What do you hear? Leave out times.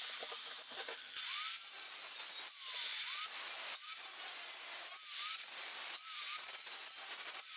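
Angle grinder with a cutting disc cutting into a thin stainless steel container: a dense, high metal-cutting hiss, with the motor's pitch dipping and recovering again and again as the disc bites into each cut.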